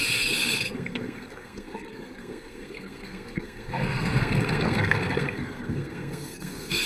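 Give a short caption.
A diver breathing through a scuba regulator, heard underwater.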